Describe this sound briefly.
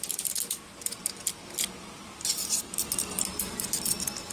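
A small screwdriver clicking, tapping and scraping against a laptop cooling fan's plastic hub and blades as the stiff fan is worked loose by hand, in irregular sharp clicks and light rattles.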